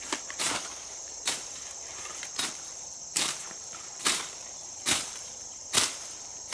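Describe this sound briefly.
Insects droning steadily and high.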